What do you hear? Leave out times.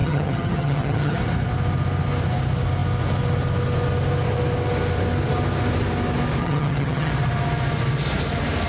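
NJ Transit diesel commuter train passing, with a steady low engine rumble and rail noise.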